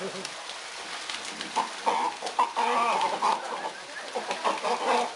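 Cormorants in a pool calling in short, repeated calls that come thick from about two seconds in, over splashing water.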